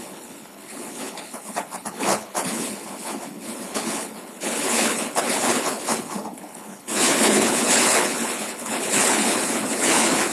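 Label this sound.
rustling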